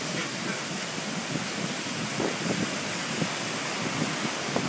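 Wind buffeting the microphone in irregular gusts over the steady wash of surf breaking and running up a sandy beach.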